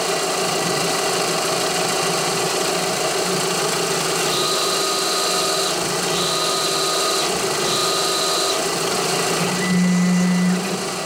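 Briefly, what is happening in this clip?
Mill-drill spindle running, spinning an abrasive rubber pad against a steel plate coated in abrasive paste to engine-turn rows of overlapping spots.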